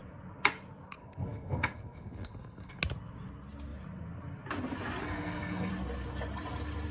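Beko WTK104121A washing machine: a few sharp clicks and knocks, then water rushing through the machine from about four seconds in, typical of the drain pump pumping out. A steady low hum runs under it.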